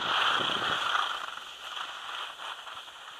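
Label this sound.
skis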